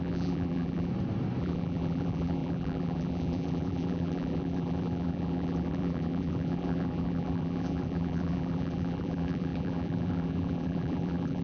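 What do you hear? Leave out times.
Steady cabin drone inside an Airbus A350-900 airliner during climb-out: the Rolls-Royce Trent XWB engines and rushing air, low and unbroken, with a few faint clicks in the cabin.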